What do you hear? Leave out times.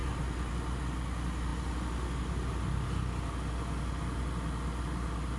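A motor running steadily with a low rumble.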